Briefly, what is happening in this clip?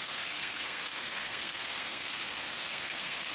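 Heavy summer downpour: steady, dense hiss of rain pouring onto grass, paving and the porch, with fine spatter of individual drops.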